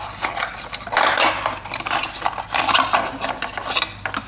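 Cardboard puzzle box being opened by hand and the small bamboo puzzle taken out: irregular rustling and scraping of cardboard, with scattered light clicks and a sharper knock about a second in.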